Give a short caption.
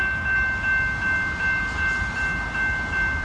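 Level crossing warning bells ringing in a steady, regular beat while the boom gates come down, the signal that a train is approaching. Tyre noise from cars on the wet road rises and fades a few times underneath.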